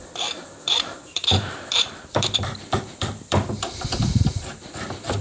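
Flat hand file scraping across the hacksawed end of a steel threaded stud in a series of short strokes, chamfering the thread end to clean off the burrs.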